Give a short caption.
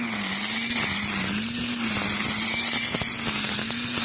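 Electric string trimmer with a triple nylon line cutting through dense barley and oat cover crop.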